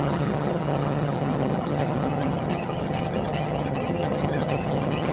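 Concrete mixer truck's diesel engine running steadily while driving, heard from the cab with road noise and a scatter of short, high squeaks throughout.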